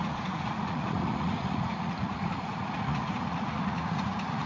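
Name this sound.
combine harvester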